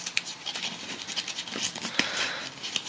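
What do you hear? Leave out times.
Packaging being handled: faint scratchy rustles with scattered light clicks and taps.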